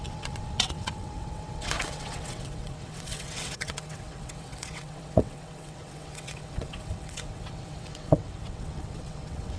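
Scattered small clicks and rustles of food being handled and assembled on a wooden cutting board, with two sharp knocks about three seconds apart in the second half, over a steady low hum.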